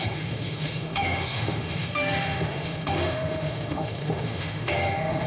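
Wooden spatula stirring unpopped popcorn kernels in hot oil in a stainless steel pot, scraping and rattling the kernels across the metal while the oil sizzles; the kernels are still heating and have not begun to pop. A few brief ringing notes from the steel pot come with some of the strokes.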